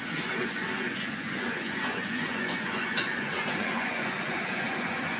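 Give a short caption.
Crabs deep-frying in a wok of bubbling oil: a steady sizzle over the rush of a commercial wok burner, with a few sharp clinks of a metal ladle against the wok.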